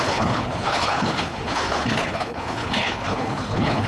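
Steel roller coaster train rolling slowly out of the station, a steady rumble broken by a series of irregular clacks and rattles as the cars run over the track.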